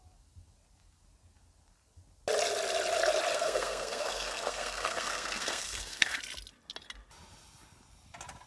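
Water gushing from an outdoor standpipe tap through a hose into a bucket. It starts abruptly about two seconds in and cuts off about four seconds later, followed by a few clicks and knocks. A cat gives one short meow, falling in pitch, right at the start.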